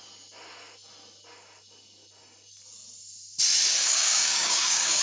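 Compressed gas hissing out of a gas cylinder's opened valve. It starts suddenly about three and a half seconds in, runs loud and even for about two seconds, then cuts off. Before it there is only a faint steady hum.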